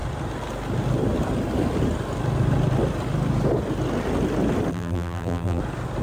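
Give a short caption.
A vehicle's engine running as it travels along a rough dirt road, with wind rumbling on the microphone.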